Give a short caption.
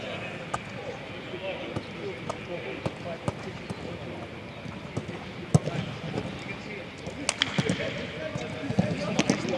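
A football being kicked and touched around by several players, sharp thuds scattered irregularly, over players' voices calling out.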